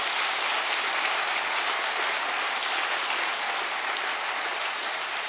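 A large audience applauding: dense, steady clapping that eases off a little near the end.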